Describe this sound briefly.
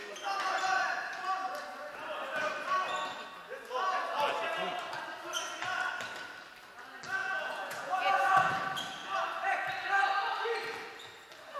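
Voices shouting and talking during an indoor futsal match, with sharp thuds of the ball being kicked and bouncing, all echoing in a large sports hall.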